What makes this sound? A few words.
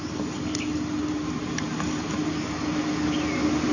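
vehicle engine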